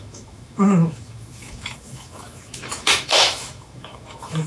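A woman eating: a short hummed "mm" about a second in, then a loud breathy burst of noise a little after three seconds.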